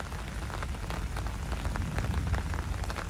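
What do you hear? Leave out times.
Heavy rain pattering down as many separate drop ticks, with a low rumble underneath.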